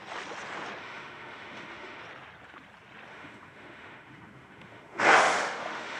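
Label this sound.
prairie dog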